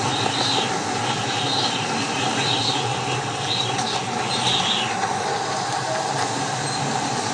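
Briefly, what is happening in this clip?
Strong storm wind blowing steadily, with a constant whistling tone under it and short hissy gusts now and then.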